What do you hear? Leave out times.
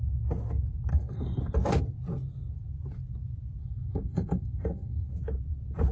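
Needle-nose pliers gripping and twisting plastic retaining clips: scattered sharp clicks and light knocks over a low steady hum.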